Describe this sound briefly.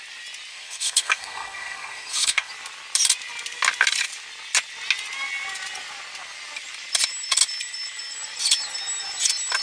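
Workshop cabinet assembly.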